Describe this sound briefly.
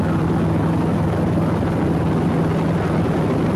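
Light single-engine propeller plane's engine at full takeoff power, heard inside the cabin: a loud, steady drone through the takeoff roll and climb-out.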